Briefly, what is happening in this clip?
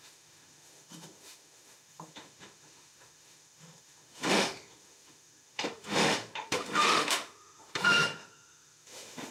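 Scattered clunks, scrapes and knocks of steel parts being handled under a lawn tractor's mower deck.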